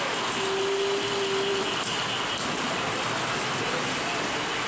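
Steady noisy din of a busy model-train show hall, with one held tone lasting about a second and a half near the start.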